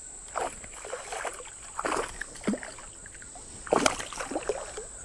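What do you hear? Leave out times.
A hooked largemouth bass splashing at the surface of shallow creek water as it is reeled in: several separate splashes.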